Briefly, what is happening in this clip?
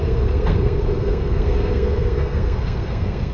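Riding a bicycle on a town road: wind buffeting the handlebar-mounted camera's microphone over the rumble of the tyres on the tarmac.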